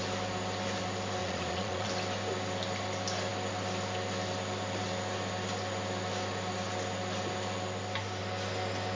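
A wooden spoon stirring peas, onion and tomato sauce in a frying pan on a gas stove, the pan hissing faintly as it cooks, with a few light clicks of the spoon. A steady electrical hum runs underneath.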